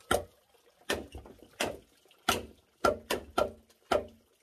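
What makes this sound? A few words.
machete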